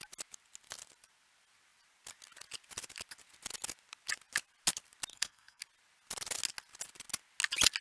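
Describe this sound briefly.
Hand work on freshly laid brick and mortar.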